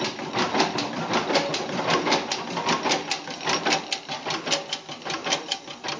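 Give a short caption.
1903 40 hp Union stationary gas engine running, its mechanism making a fast, even clatter that holds steady throughout.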